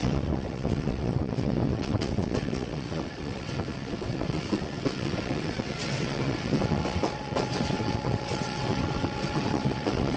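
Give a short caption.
Passenger express train running at speed, heard from a coach doorway: continuous wheel-and-rail running noise with irregular clacks over the rail joints.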